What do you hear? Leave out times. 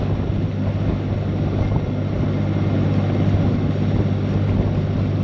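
A narrowboat's 30-horsepower inboard engine running steadily under way, pushing against the tide, with wind on the microphone.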